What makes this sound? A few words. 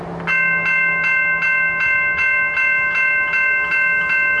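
crossing bell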